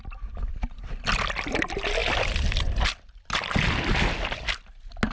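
River water splashing and sloshing over a handheld camera as it dips under the surface and comes up. There are two long rushes of splashing, the first about a second in and the second just after three and a half seconds.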